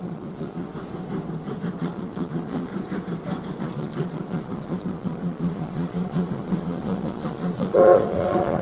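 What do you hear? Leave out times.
C58 239 steam locomotive approaching out of sight, its working rumble slowly growing louder.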